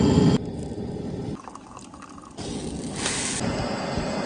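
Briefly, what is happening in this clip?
A string of short camp-kitchen sounds cut one after another.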